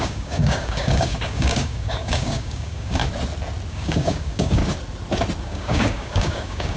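Soft, uneven footsteps of a person walking, about two a second, with light knocks and rustles in between.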